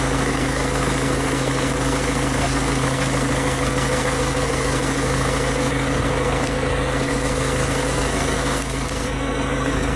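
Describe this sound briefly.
1.6 HDi four-cylinder common-rail diesel engine idling steadily. It is running on injector-cleaning fluid drawn from a bottle in place of its diesel supply.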